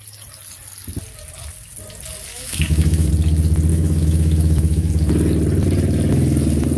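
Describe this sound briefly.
Hot oil sizzling in a frying pan as breadcrumb-coated eggplant slices fry, heard as a steady hiss.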